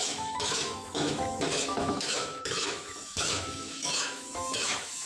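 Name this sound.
wok stirring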